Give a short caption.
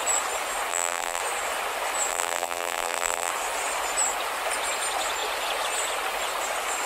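Steady rush of flowing river water.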